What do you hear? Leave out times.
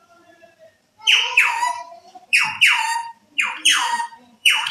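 Rose-ringed parakeet mimicking human speech, saying a name. In between it gives loud, shrill screeches in three bursts, the last a quicker run of falling squawks.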